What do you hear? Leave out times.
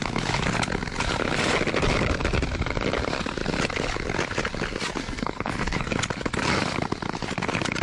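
Nordic skate blades gliding over rough natural lake ice.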